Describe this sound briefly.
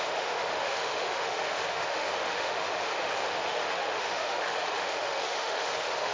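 A long freight train of open wagons rolling past, its wheels running on the rails.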